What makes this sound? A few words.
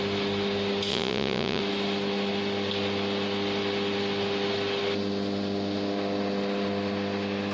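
electric hoist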